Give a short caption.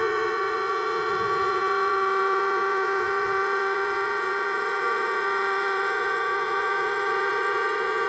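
Electromechanical warning siren winding up from a standstill.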